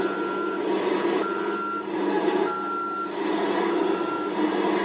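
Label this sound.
backup alarm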